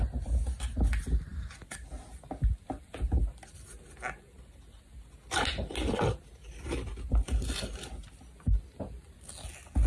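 Crinkling and rustling as the foil lid of a plastic dessert cup is peeled back, with the busiest crinkling about halfway through. Handling clicks run throughout, and a couple of knocks near the end as a spoon goes into the cup.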